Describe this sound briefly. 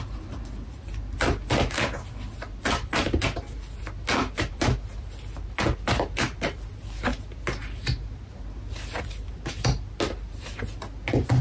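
Tarot cards being handled and shuffled: a run of short, soft clicks and flicks, one at a time or in small clusters, at an uneven pace.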